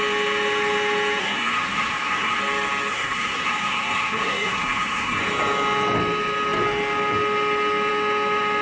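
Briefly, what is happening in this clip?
Electric motor of a Ladies First automatic chicken coop door running with a steady whine as it drives the door panel down to close.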